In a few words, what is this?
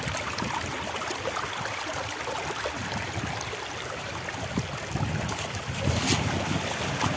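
flowing water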